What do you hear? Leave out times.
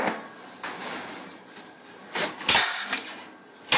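Hand-pumped hydraulic engine hoist being worked to lift an engine and gearbox.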